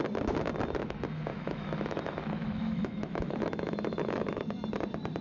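Aerial fireworks shells bursting in quick succession: a dense, continuous barrage of bangs and crackles.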